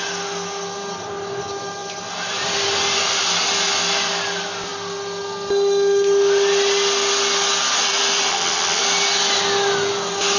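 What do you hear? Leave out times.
CNC router carving a wood panel: the spindle runs with a steady hum and whine while the axis motors give repeated whines that rise and fall in pitch as the gantry moves. A handheld electric blower adds a rushing hiss that comes and goes, cutting off sharply a few times.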